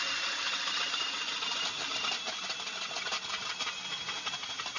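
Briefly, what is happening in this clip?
Powered ice auger drilling a fishing hole through lake ice: the motor runs steadily while the spiral blades grind and scrape through the ice.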